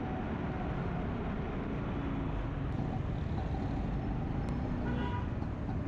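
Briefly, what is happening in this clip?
Motorcycle riding through dense city traffic: steady engine, road and wind noise.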